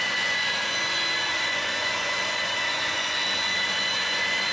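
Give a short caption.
Handheld angle grinder with a felt polishing pad running steadily while buffing car windshield glass with polishing compound: a constant high motor whine over the hiss of the pad rubbing on the glass.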